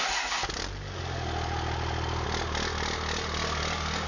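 An engine starting up: a short rough burst as it fires, then a loud, steady running note that shifts pitch a couple of times.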